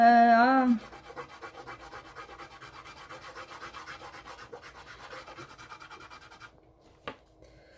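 Soft pastel being rubbed quickly back and forth on textured paper as the colours are blended with a fingertip, several strokes a second. The rubbing stops about six and a half seconds in, followed by a single click.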